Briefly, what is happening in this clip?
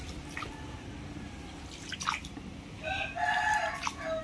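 A wooden paddle is worked alongside a small boat, with water dripping and splashing off the blade and scattered sharp knocks.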